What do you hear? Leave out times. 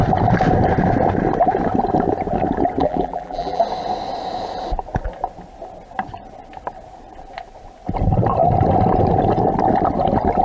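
Scuba diver breathing through a regulator, heard underwater.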